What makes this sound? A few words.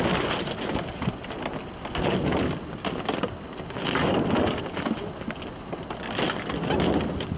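water lapping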